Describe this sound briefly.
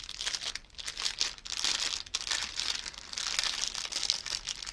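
Clear plastic bag, packed with small bags of diamond painting drills, crinkling and crackling continuously as hands handle it and work it open.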